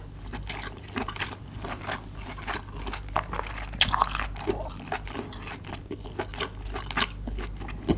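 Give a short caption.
A person chewing and biting pieces of cooked lobster meat, with many short sharp mouth clicks and a few longer bursts of chewing noise.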